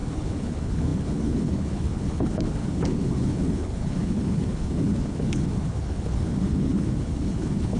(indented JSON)
{
  "title": "Lithuania, Utena, woodpecker",
  "date": "2013-02-25 16:10:00",
  "description": "woodpecker's morse in wintery swamp",
  "latitude": "55.53",
  "longitude": "25.60",
  "altitude": "106",
  "timezone": "Europe/Vilnius"
}